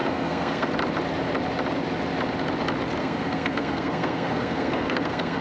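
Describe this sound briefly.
Interior running sound of a KiHa 31 diesel railcar: a steady diesel engine drone over wheel and rail rumble.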